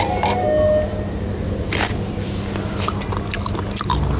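A person chewing a piece of cooked beef close to a lapel microphone: faint, irregular small clicks and smacks of the mouth. It is a taste to check whether the meat is done.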